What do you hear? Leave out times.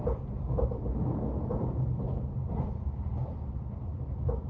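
Meitetsu Kowa Line train running, heard from inside the carriage: a steady low rumble of wheels on rail with frequent irregular clicks and knocks.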